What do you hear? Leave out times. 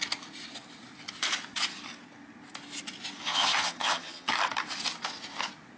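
Stiff paper and card parts handled and fitted together by hand, with irregular rustling, scraping and sharp clicks as the pieces slide and press into place. A faint steady low hum runs underneath.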